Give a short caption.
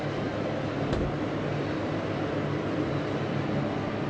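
Steady low hum and hiss of a large shop's background noise.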